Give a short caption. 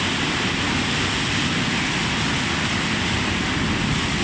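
Factory machinery running with a steady hum.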